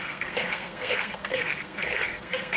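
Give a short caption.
Stainless steel wire whisk beating a runny egg, melted butter and milk mixture in a mixing bowl.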